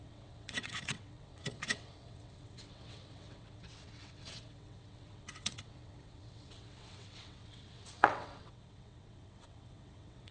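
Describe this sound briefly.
Metal serving utensils clinking and tapping against a ceramic dinner plate as food is served onto it. There are about a dozen short, sharp clinks at irregular intervals over a steady low hum.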